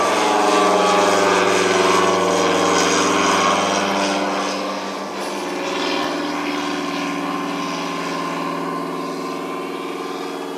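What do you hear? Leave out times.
Tiger Moth biplane's propeller engine droning steadily as it flies past, fading as it moves away.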